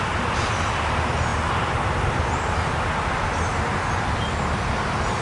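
Steady outdoor background noise, a low rumble under an even hiss, with a few faint, short high chirps scattered through it.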